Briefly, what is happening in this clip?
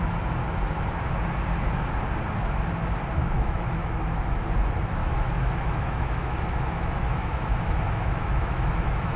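Steady road and engine noise heard from inside a car's cabin while driving through a road tunnel, a constant low rumble with no change in pace.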